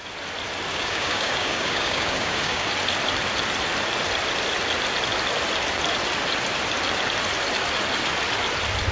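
Steady rain falling in a forest, an even patter with scattered drops, fading in over the first second. A low rumble comes in at the very end.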